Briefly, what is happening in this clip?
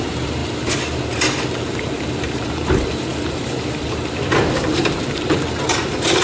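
A pot of broth simmering, a steady bubbling hiss, with scattered sharp clinks and knocks.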